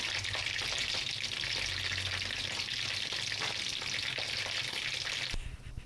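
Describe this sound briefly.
Whole duck deep-frying in hot oil in a wok.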